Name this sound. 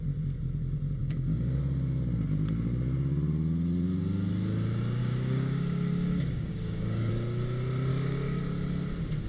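motorcycle engine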